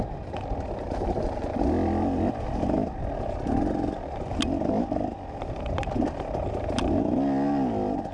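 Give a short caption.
KTM 300 XC two-stroke enduro engine revving in repeated short bursts as the throttle is worked, with knocks and clatter from the bike over rocky ground.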